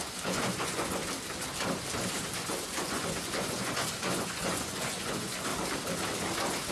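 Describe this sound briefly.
Steady rain on a corrugated tin roof: an even hiss with frequent sharp taps of drops striking the metal. Birds call in the background.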